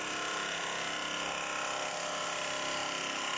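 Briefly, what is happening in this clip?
Computerized gantry sewing machine running at speed, its needle head stitching a seam through filter-bag fabric: a steady mechanical whir with a high whine.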